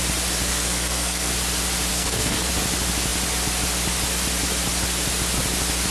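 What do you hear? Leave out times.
Steady hiss with a low electrical hum underneath, the noise floor of the recording feed; no singing or organ stands out.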